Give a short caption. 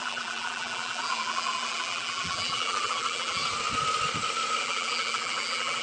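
Electric motor and gears of a radio-controlled truck whining steadily.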